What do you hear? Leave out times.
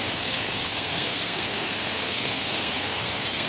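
Steady rain falling on garden plants and grass, an even hiss with a strong high edge to it.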